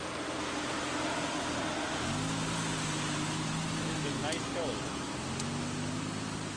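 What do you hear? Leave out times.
Sports cars driving past one after another, among them a Lamborghini Gallardo and a classic air-cooled Porsche 911, their engines revving and accelerating with pitch rising and falling.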